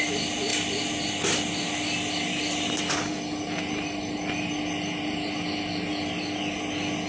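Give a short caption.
Birds chirping in short repeated series over a faint steady hum, with a few sharp clicks.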